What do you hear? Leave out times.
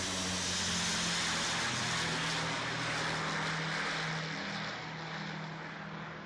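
Avro Lancaster bomber's four Rolls-Royce Merlin piston engines passing low overhead.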